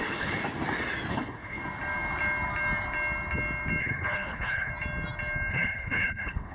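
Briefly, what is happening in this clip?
Stainless-steel passenger cars of a long train rolling past at speed, the wheels beating a steady clickety-clack over the rail joints.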